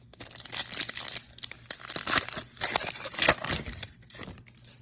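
Shiny foil trading-card pack wrapper being torn open and crinkled by hand: a run of crackling rips and rustles that dies away about four and a half seconds in.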